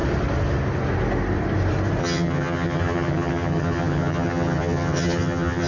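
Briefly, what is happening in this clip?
Diesel shunting locomotive running steadily along the line, heard from aboard: a constant engine and track rumble, with a few brief sharp high sounds now and then.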